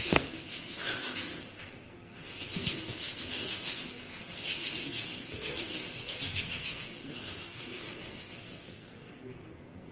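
Metallic tinsel teaser toy rustling and crinkling as it is shaken and swatted, with a sharp tap just after the start. It comes in two long spells with a short break about one and a half seconds in, and dies away near the end.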